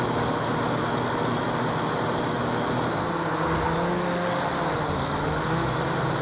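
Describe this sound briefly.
Holy Stone HS300 toy drone's motors and propellers buzzing loudly close to its onboard camera. The pitch wavers and steps up and down as the drone manoeuvres.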